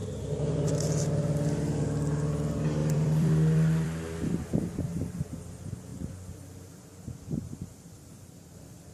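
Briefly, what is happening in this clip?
A motor vehicle's engine passing close by.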